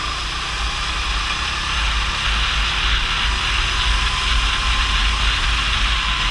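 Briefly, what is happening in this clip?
Go-kart engine running as the kart laps the track, with tyre and rumble noise.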